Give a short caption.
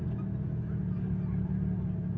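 Lifted Jeep Wrangler Rubicon's engine running and revving under load as it climbs onto and crawls over two wrecked cars.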